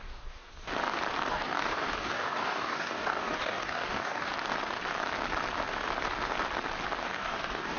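Rain falling steadily on a tent's fabric fly, a dense hiss that comes in suddenly about half a second in.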